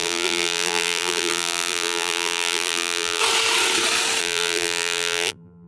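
Motorized Swiss dental float running against a horse's molars: a loud, steady grinding whir with a steady hum under it. It starts abruptly and cuts off about five seconds in.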